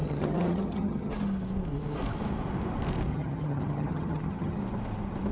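Audi urS4's turbocharged 2.2-litre five-cylinder (AAN block, Garrett GT3071R turbo, 3-inch exhaust) under acceleration, heard from inside the cabin. The revs climb for about two seconds, fall back, then hold steadier.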